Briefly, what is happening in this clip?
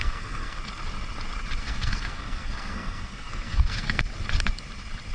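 Mountain bike rolling fast down a rough gravel trail: tyres rumbling over loose stones with repeated sharp knocks and rattles from the bike over bumps, and wind buffeting the microphone.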